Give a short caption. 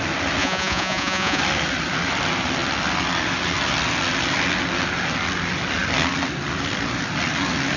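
Several motocross bikes racing on a dirt track, their engines running hard at high revs.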